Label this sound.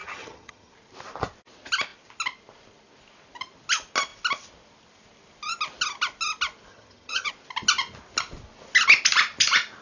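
squeaky toy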